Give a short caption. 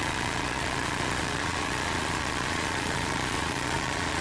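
Steady mechanical drone of running machinery, engine-like, with a few steady whining tones over a noisy hum; it does not change.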